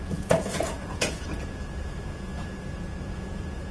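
A utensil knocking twice against a metal cooking pot, about two-thirds of a second apart, as marshmallow fluff is scraped off into it, over a low steady hum.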